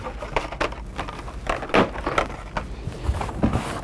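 Rustling and small clicks of Hot Wheels blister cards, card backs with plastic bubbles, being handled and slid out of a cardboard case, with one sharp click about two seconds in.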